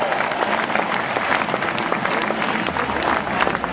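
Large stadium crowd applauding, a dense, continuous wash of clapping from thousands of hands.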